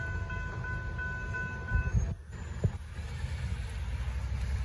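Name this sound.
crossing bell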